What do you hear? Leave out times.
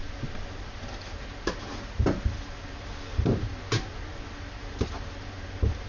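Irregular knocks, clunks and light rattles of items being handled and set down inside a gun safe.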